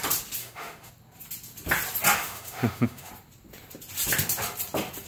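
Dog giving a few short, brief vocal sounds while playing with a balloon, mixed with scattered light knocks.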